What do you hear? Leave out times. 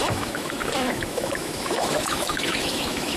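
Double-bladed kayak paddle strokes in calm river water: the blades dip and pull through with irregular splashes, and water drips and trickles off the raised blade.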